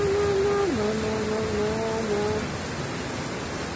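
Heavy rain pouring steadily, an even dense hiss of a downpour on a road and trees. A woman hums a wordless tune over it for the first two and a half seconds.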